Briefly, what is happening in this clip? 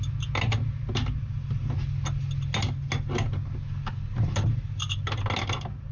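A small hand wrench clinking and clicking against the nuts and lugs on a boat battery's terminals as the cable connections are tightened: irregular, sharp metallic clicks, over a steady low hum.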